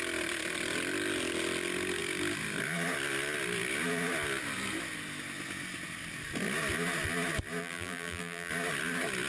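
Quad (ATV) engine heard from the rider's helmet, revving up and down as the rider works the throttle around the track, its pitch rising and falling. Past the middle it gets louder, with a few low thumps as the quad crosses a row of dirt bumps.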